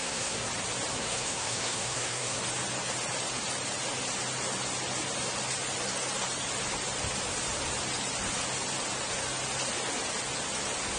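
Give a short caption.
Steady rushing hiss of water flowing in the culvert beneath the iron drain grate.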